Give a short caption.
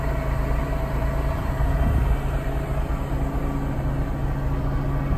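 Heavy truck diesel engine idling steadily.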